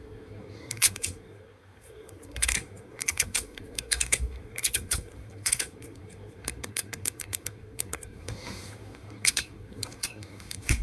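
Metal Zoom slider multi-fidget being worked in the hand: its sliding parts snap back and forth, giving a run of sharp, irregular clicks and clacks, some in quick pairs.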